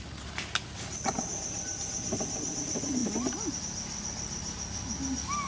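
An insect in the forest giving a steady, high-pitched trill that starts about a second in and stops shortly before the end.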